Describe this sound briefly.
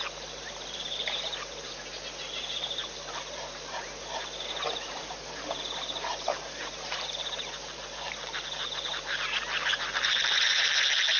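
Animal calls from the wetland.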